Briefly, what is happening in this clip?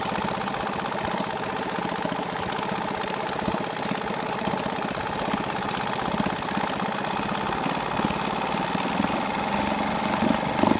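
1979 Johnson SeaHorse 2 hp two-stroke outboard running with its lower unit in a bucket of water.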